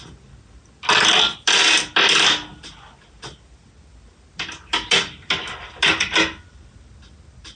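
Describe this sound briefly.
A coin dropped into a Lego-brick coin mechanism, clinking and rattling against the plastic parts in about eight short bursts of clatter.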